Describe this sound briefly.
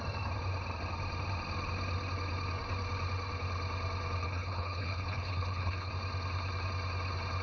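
BMW R1200 GS Adventure's boxer-twin engine heard close up.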